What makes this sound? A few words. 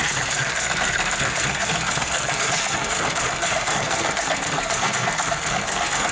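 sewing machine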